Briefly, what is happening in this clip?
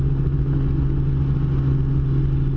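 Robinson R44 helicopter in cruise flight heard from inside the cabin: the engine and rotors make a loud, steady drone with a constant low hum that does not change.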